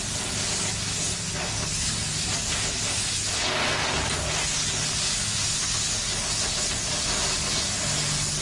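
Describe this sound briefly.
TIG welding arc on steel from a Primeweld TIG 225X.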